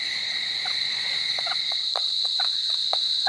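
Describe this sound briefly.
Dusk chorus: a steady high-pitched insect drone.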